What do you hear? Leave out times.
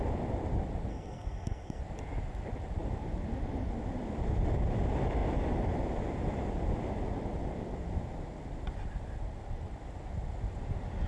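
Airflow buffeting the camera's microphone during a paraglider flight: a low rushing wind noise that swells and eases in gusts.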